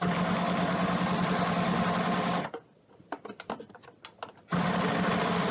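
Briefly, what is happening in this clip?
Pfaff sewing machine stitching a collar neckline seam in about eight short runs with quiet pauses between them.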